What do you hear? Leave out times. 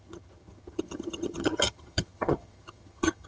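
Tools and plastic and metal parts being handled while an air purifier is taken apart: scattered clicks, knocks and scrapes.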